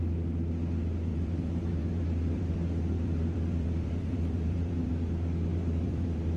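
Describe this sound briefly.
Cabin noise inside a de Havilland Canada DHC-6 Twin Otter on landing approach: the steady low drone of its two PT6A turboprop engines and propellers.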